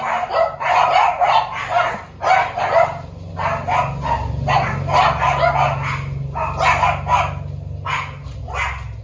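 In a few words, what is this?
dog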